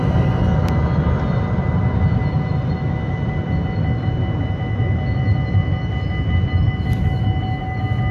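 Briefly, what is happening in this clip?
Electric tram moving off past the stop.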